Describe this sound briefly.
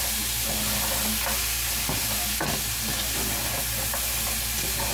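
Crab pieces sizzling in a hot frying pan while a wooden spoon stirs and turns them, with a steady hiss and scattered sharp knocks and clicks of shells and spoon against the pan.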